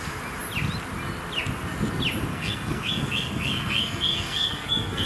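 A bird calling: a few downward-sweeping notes, then a quick run of repeated rising-and-falling notes, about three a second, over a steady low background rumble.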